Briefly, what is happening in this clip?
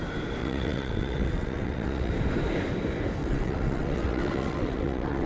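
R211A subway train pulling out of the station: the traction motor whine rises in pitch as it accelerates, over a steady rumble of wheels on rail.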